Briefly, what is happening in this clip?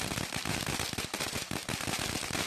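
Fireworks crackling.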